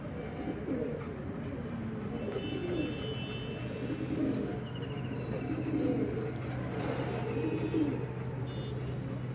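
A flock of domestic pigeons cooing, many low rolling coos overlapping one another.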